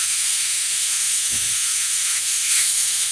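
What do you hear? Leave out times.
Grated vegetables and diced green pepper sizzling in oil in a frying pan as they are stirred with a silicone spatula: a steady hiss.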